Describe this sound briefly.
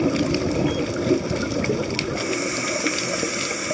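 Scuba diver breathing through a regulator underwater.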